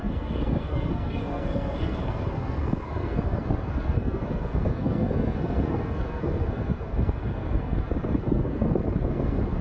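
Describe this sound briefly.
Steady city traffic noise rising from the streets below, with wind buffeting the microphone.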